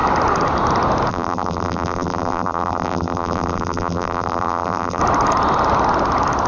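Steady rushing of river water, with a fast, even chirring of insects high above it, about ten pulses a second, which stops near the end.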